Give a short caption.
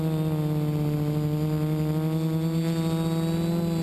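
F450 quadcopter's electric motors and propellers buzzing steadily, heard from the onboard camera, with the pitch drifting up and down as the throttle changes.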